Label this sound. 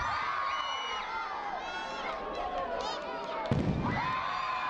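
fireworks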